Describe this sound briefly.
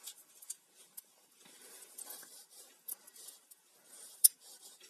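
PVC electrical tape being pulled off the roll and wound tightly around spliced wires: a faint crackling rustle with scattered sharp clicks, a few of them louder.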